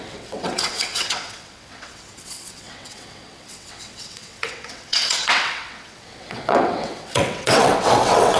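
Block plane shaving a thin wooden strip on a thicknessing sled: a couple of short strokes at the start, a quiet pause with a sharp knock about halfway, then several longer strokes in the second half.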